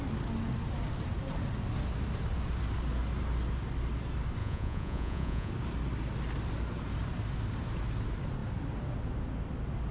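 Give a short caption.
Rush-hour road traffic heard while riding a motorbike through it: a steady, loud low rumble of engines and road noise.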